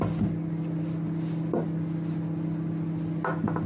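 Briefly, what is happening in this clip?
Wire potato masher striking and pressing butter into flour in a stainless steel bowl.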